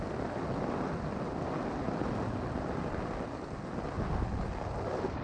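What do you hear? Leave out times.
Heavy downpour falling on a golf umbrella overhead and on the wet street, a steady noise of rain, with wind buffeting the microphone.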